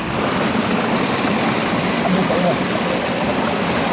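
Steady rush of water from an overflowing lake running down a shallow outflow channel and through a fishing net.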